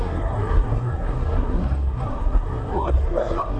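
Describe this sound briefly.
Steady low road and engine rumble inside a moving car's cabin, picked up by a dashcam.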